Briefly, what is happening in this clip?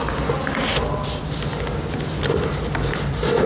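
Sheet of origami paper rustling and crackling faintly as hands fold it and press down the creases, in short scratchy bursts.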